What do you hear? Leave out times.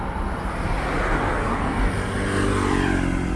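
City road traffic: cars and buses passing one after another over a steady low rumble, each pass swelling and fading.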